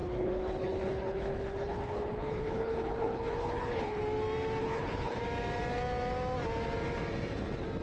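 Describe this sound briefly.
Sport motorcycle engine heard from on board at track speed.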